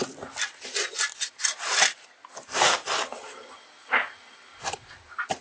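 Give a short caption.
A strip of fibrous heat-insulating board rubbing and scraping against brick as it is pushed by hand into the gap between the firebrick lining and the facing brick. The scrapes come unevenly.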